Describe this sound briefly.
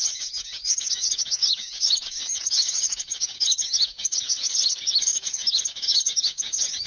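Sunbird lure call: a dense, unbroken stream of rapid high-pitched chirps and trills.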